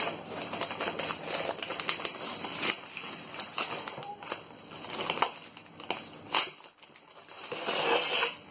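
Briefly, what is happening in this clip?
Tissue paper crinkling and rustling as it is unfolded and peeled back from the packaging, in irregular crackles with a few louder swishes.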